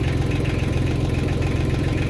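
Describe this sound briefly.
Farm tractor engine idling steadily.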